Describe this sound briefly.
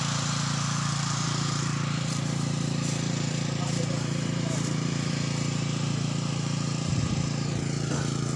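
A small engine running steadily at constant speed, a low even hum that does not change.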